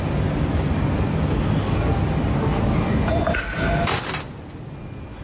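CNC wire forming machine running with a steady low rumble as it bends 9.5 mm wire, then a sharp metallic click and, about three and a half seconds in, a loud metal clack as the servo cutter shears the wire. After the cut the machine runs more quietly.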